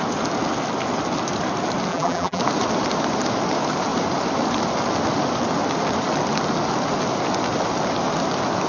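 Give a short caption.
Light rain falling: a steady hiss with a few faint ticks of drops here and there.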